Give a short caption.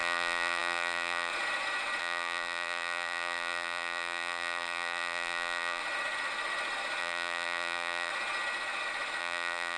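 Metal lathe running with a high, steady whine.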